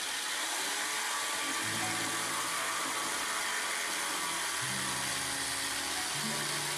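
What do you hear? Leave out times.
A few knocks as a wooden board is set and clamped.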